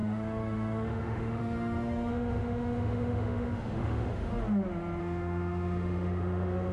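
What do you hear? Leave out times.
Dacia Logan race car's engine heard from inside the cabin, held under hard load with the revs climbing slowly.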